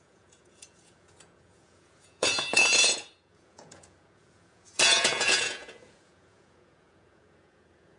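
Two pieces of an old circular saw blade set down one after the other on a wooden workbench. Each lands with a metallic clatter and a brief ringing, about two and a half seconds apart.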